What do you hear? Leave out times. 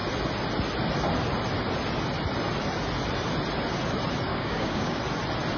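Steady, even rushing of a fast-flowing flooded river in full spate, the brown torrent pouring past and against bridge piers and stranded barges.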